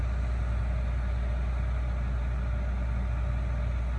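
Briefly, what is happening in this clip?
John Deere 9760 combine and a John Deere tractor running steadily together: a constant deep diesel drone with a steady machinery hum over it.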